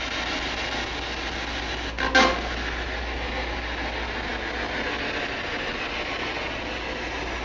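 Ghost-hunting spirit box scanning radio frequencies: a steady hiss of static with a low hum underneath, broken by one brief, louder blip about two seconds in.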